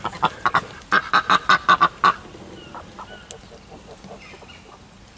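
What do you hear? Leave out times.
Domestic waterfowl calling.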